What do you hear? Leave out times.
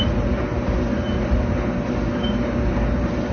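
Gas clothes dryer running.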